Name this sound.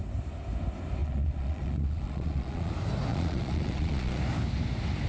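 high-speed train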